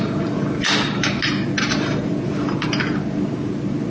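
Light metallic clicks and taps of drum brake parts being handled as the wheel-cylinder pushrods are seated between the brake shoes and the wheel cylinder, with one sharper click about a second in.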